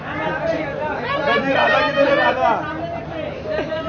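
Chatter of several voices talking over one another, with no one voice standing out.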